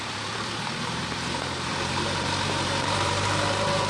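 Diesel engine of a backhoe loader running steadily, growing louder over the first few seconds, over the hiss of steady rain.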